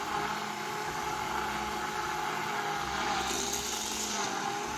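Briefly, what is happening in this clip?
Electric hand blender whipping fresh cream in a glass bowl, its motor running with a steady whine as the cream is beaten toward a fluffy, whipped state.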